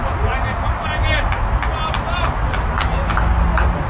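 Short high chirps and calls, several in quick succession, over a steady low background hum.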